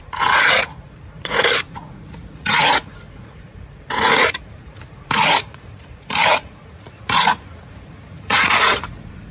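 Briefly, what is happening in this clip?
A bricklayer's trowel and steel jointer scraping along the fresh mortar joints of a concrete block course.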